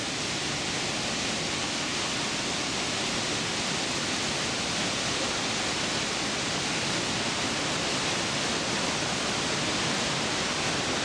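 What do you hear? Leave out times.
Glacier-fed Trümmelbach Falls plunging through a rock gorge inside the mountain.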